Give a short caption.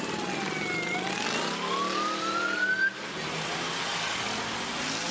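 A slow wailing siren rising, falling and rising again in pitch.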